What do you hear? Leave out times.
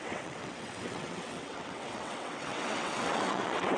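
Sea surf breaking and washing up a sloping concrete seawall in repeated surges.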